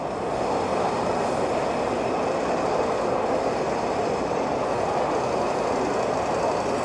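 Loud, steady hubbub of a crowded exhibition hall: many voices blend into one din, with faint steady high tones running underneath.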